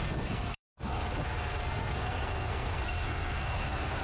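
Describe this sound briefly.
A 1962 Massey Ferguson 35's 2.5-litre three-cylinder diesel engine running steadily as the tractor pulls a three-furrow plough through the soil.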